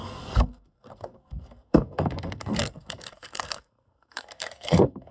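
Plastic model-kit runners and their packaging being handled: irregular bursts of crinkling, rustling and light knocks, with short pauses between them and a brief lull a little past the middle.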